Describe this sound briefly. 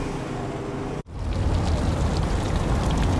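A large knife crunching through a porchetta's crackling skin, crisp clicks over a steady hum. After a sudden cut, a steady low rumble of outdoor street noise.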